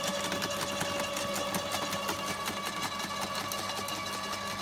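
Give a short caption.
Ozito silent garden shredder running steadily with a low hum, with dense crackling and snapping as leafy branches are drawn into its hopper and crushed.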